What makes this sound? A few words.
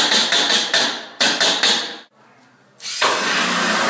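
stone countertop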